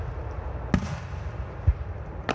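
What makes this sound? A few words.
fireworks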